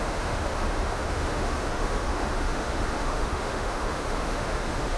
Powers Island Hiking Trail, Sandy Springs, GA, USA - Rushing River
Another recording along Powers Island Trail. This time the recorder is a little closer to the water. There's a bit of traffic in the background, but it's mostly covered by the sound of the water. There are geese calling in parts of the recording. The sounds were captured by clipping the mics to a tree.
[Tascam DR-100mkiii & Clippy EM-272 omni mics]